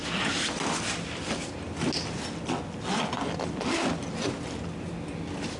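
A fabric backpack being handled, rustling and scraping as objects are pushed into it, with a sharp click about half a second in and a few more scrapes over the next three seconds.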